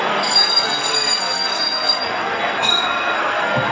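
A round bell rings over steady stadium crowd noise: one high ring held for about two seconds, then a second short ring about three seconds in, marking the change of rounds in a Muay Thai bout.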